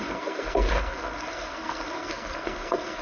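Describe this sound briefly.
Wooden spatula stirring sliced bitter melon in a nonstick pan: soft scraping and a few sharp knocks of the spatula against the pan.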